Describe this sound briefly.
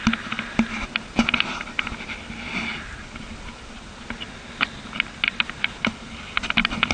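Irregular clicks and taps from the camera and parasail harness hardware, over a light rush of wind on the microphone and a faint steady hum.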